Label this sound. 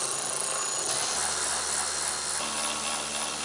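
electric ratchet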